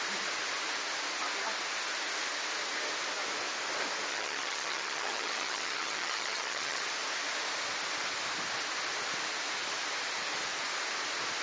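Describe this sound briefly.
Waterfall pouring into a rocky pool: a steady rush of falling water.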